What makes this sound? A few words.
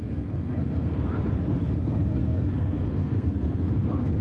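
engine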